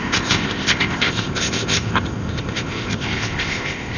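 Light rustling and small scratchy ticks of a black cardstock box base being handled and turned over in the hands.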